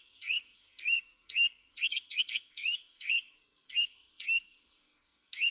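Eurasian nuthatch calling: a series of short, clear, upward-hooked notes about two a second, with a quicker run of notes around two seconds in and a brief pause near the end.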